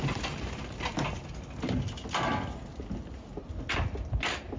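Knocks and clunks from a Honda RC45 motorcycle being pushed by hand, engine off, up a metal loading ramp into a van. The loudest clunk comes about two seconds in, and two sharper knocks follow near the end.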